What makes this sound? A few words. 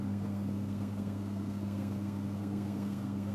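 buffing machine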